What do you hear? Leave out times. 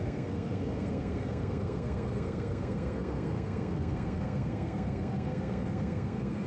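A de Havilland seaplane's propeller engine heard from inside the cockpit, running steadily on the landing approach.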